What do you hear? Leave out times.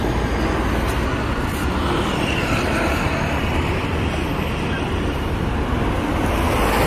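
Street traffic.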